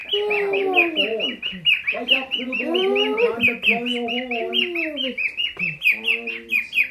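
A cockatiel chattering in a fast, even run of short chirps, about six a second, while a voice makes long, wordless sliding tones beneath it.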